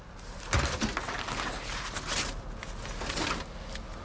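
Handling noise as scavenged items, a life jacket and fishing poles, are carried to a pickup truck's bed: a knock about a second in, then rustling with light knocks.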